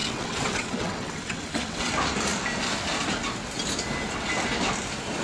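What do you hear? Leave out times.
Very long freight train of container wagons rolling past, its wheels clattering steadily over rail joints with a rapid string of clicks and knocks.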